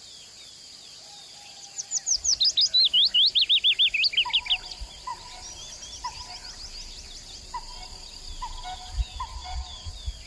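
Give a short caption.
Chicken pieces sizzling as they fry in a pan, with a few knocks of wooden spatulas turning them.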